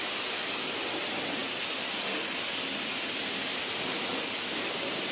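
High-pressure water jetter lance spraying into a channel drain, a loud steady hiss of water blasting grease and grime off the channel.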